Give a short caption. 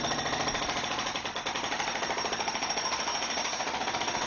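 Jackhammer hammering in two long, loud runs.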